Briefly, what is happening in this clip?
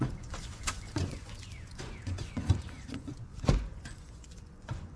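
Irregular knocks, clunks and rattles of hands and tools working at the wooden frame of a chick brooder, loosening it where it is screwed and nailed down, with a few louder knocks along the way.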